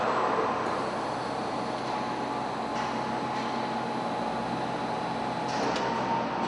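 Forklift truck running as it drives with a load: a steady mechanical noise with a faint steady whine, and a few brief knocks near the start and near the end.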